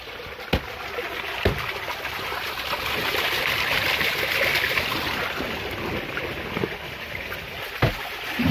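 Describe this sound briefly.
Shallow stream water running over stones.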